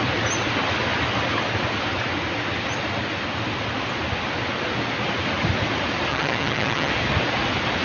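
Stream water running steadily over a small concrete weir spillway, an even rushing.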